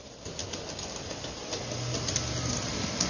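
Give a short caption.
Two Piko G-scale model steam locomotives running along the track, with a thin high whine and a rattle of irregular clicks from the running gear and track that grow steadily louder as they draw closer.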